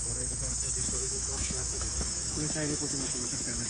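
Steady, unbroken high-pitched drone of insects in the surrounding trees and shrubs.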